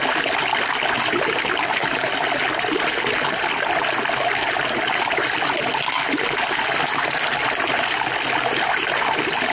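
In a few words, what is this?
river water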